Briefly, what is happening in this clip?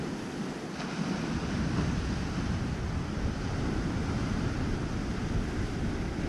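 Sea waves breaking and washing over rocks, with wind buffeting the microphone.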